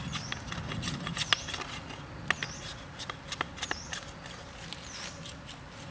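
Small hatchet chopping and trimming a split bamboo strip: irregular sharp knocks and clicks of the blade on the bamboo, the loudest about a second in. A short high chirp repeats about once a second behind it.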